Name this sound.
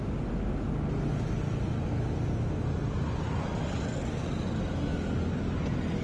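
scooter engine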